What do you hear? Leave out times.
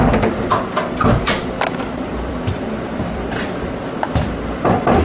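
Sharp knocks and thuds.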